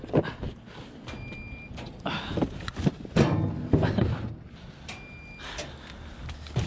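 Amazon Locker kiosk beeping twice, about four seconds apart, amid knocks and clunks of its metal compartment doors and a package being pushed in.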